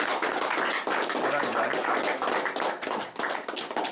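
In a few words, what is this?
applause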